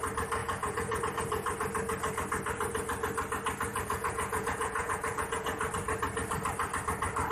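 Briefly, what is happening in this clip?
Boat engine running steadily, an even rapid chugging with a constant hum.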